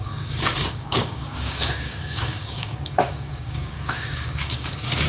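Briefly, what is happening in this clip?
Gloved hands brushing and smoothing a nylon fishnet bodystocking on a fabric surface: soft, irregular rustles and swishes.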